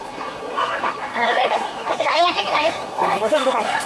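Voices talking and calling out, among them high-pitched children's voices, loudest in the middle.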